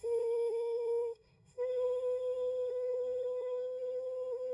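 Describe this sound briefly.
A woman humming long, steady held notes, holding the pitch of the note Ti (about B) to steer a voice-controlled game.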